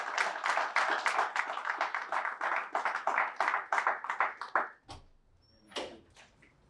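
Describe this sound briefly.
A group of people applauding.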